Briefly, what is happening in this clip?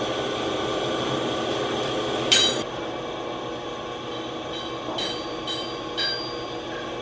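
TIG welding on a steel exhaust pipe: the welder's steady hum and the arc's hiss, in stretches that change abruptly in loudness and tone.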